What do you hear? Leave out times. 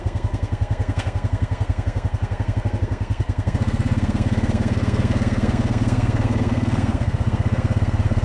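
Honda Rancher ATV's single-cylinder four-stroke engine running while riding: it starts at low revs.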